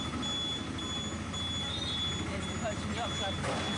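Small motorboat's engine running steadily under way: a constant low drone under a steady rush of water and wind, with a faint high whine that comes and goes.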